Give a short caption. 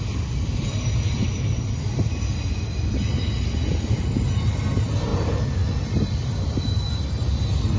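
CSX double-stack intermodal well cars rolling past.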